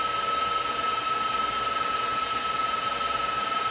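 KitchenAid stand mixer motor running steadily at speed 6, driving the pasta press that pushes dough through the large-macaroni die: a constant high whine over an even whirr.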